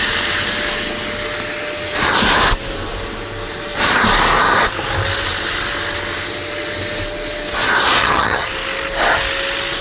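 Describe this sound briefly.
Kärcher Puzzi 8/1C spray extractor working a cloth car seat: its suction motor runs with a steady whine, and several louder rushes of noise come as the upholstery nozzle is drawn over the fabric, pulling up dirty water.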